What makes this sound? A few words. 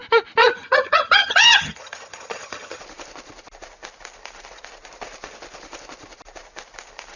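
primate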